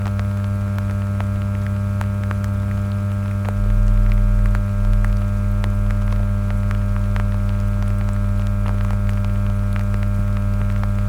Weißwasser, Germany - Transformer 2– eletrical hum, spattering rain
The small transformer next to the larger oddly makes a deeper hum.
Weißwasser/Oberlausitz, Germany